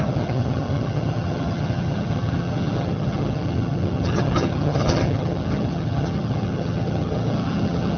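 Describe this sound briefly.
Kobelco SK200 excavator's diesel engine running steadily under working load while the boom and bucket move, a constant low drone.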